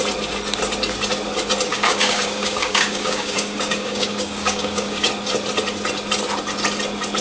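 Covered pan of thick tomato sauce simmering on the stove: rapid small pops and ticks from the bubbling sauce under a glass lid, over a steady low hum.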